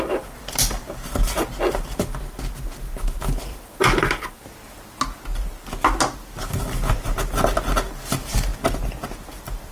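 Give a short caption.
Paper rustling and crinkling as sheets of paper are handled and folded on a tabletop.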